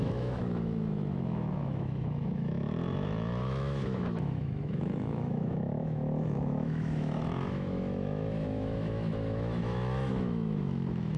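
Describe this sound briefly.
Motorcycle engines accelerating and shifting, their pitch climbing and dropping again and again, with two engine notes crossing each other at times.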